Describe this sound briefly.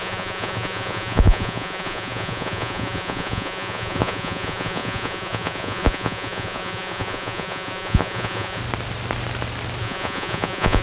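Surface noise of an old film soundtrack: a steady hiss under a low hum that cuts out and comes back, with scattered sharp clicks and pops.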